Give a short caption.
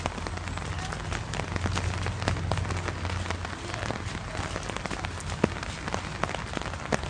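Steady rain pattering on wet paving and puddles: a dense, even patter of drops.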